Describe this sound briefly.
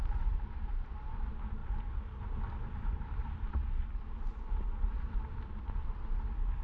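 Wind buffeting a helmet-mounted camera's microphone during a snowboard descent: a loud, steady, deep rumble with a rushing hiss on top.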